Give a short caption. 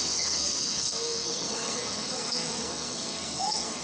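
Tropical jungle ambience: assorted birds chirping and whistling over a steady high insect hiss.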